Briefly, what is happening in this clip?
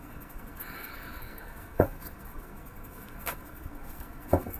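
Tarot cards being shuffled and handled by hand: soft rustling and scattered sharp clicks as cards are tapped and set down.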